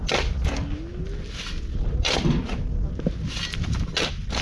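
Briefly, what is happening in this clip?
Pickaxe striking dry, stony ground.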